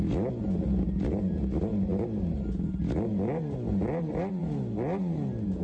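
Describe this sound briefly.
Suzuki GSX-R600 inline-four engine, freshly rebuilt, running through an M4 slip-on exhaust.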